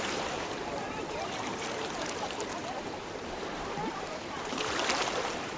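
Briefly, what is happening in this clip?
Beach ambience.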